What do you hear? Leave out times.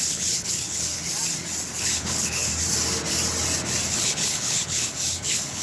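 Sandpaper rubbed by hand over a primed wall in quick, repeated back-and-forth strokes, a steady scratchy hiss: the primer coat being sanded to knock off specks and dirt before the colour coat.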